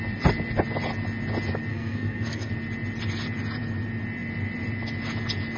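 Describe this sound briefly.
Paper documents being handled and leafed through.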